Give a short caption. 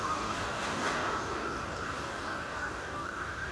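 R68 subway train accelerating.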